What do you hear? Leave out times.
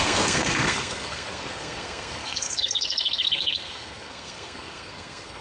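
A car pulling away over a dusty gravel road.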